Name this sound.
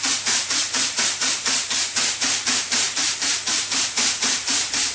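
spray bottle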